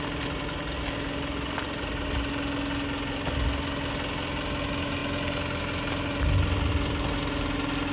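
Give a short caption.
Isuzu NPR box truck's engine idling steadily, with low thumps on the microphone here and there.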